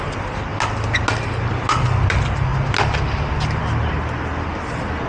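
Pickleball paddles striking a hard plastic ball in a quick rally: six sharp pops about half a second apart, stopping about three seconds in, over a steady low rumble.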